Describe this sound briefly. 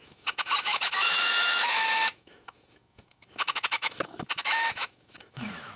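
Sped-up, cut-together clips of a power drill running in short bursts, its motor whine stopping abruptly, with scattered clicks and taps between the bursts.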